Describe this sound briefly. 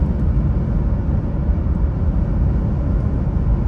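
Car driving on a highway: steady low road and tyre rumble with no breaks.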